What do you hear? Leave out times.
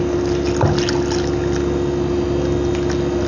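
A whisk stirring a wet semolina-and-flour batter in a glass bowl, a soft wet swishing with a few light clicks against the bowl, over a steady low hum.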